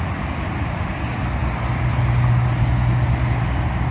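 A steady low engine drone from a distant vehicle over an even wash of outdoor noise, growing a little louder in the middle.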